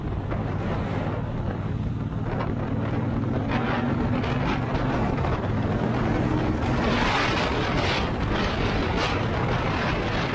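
Triumph Bonneville Speedmaster's 1200 cc parallel-twin engine running under way, with wind rushing over the microphone; the wind noise swells louder about two-thirds of the way through.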